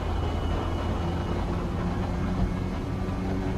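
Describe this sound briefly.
Vehicle driving: steady low rumble of engine and road noise, with a faint steady hum.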